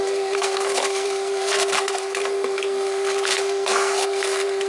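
Kubota KX057 mini excavator running with a steady whine while its bucket and thumb break and drag fiberglass boat wreckage, giving repeated sharp cracks and snaps.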